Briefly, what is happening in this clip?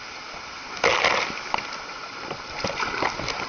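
Inflatable ring sliding down a waterslide.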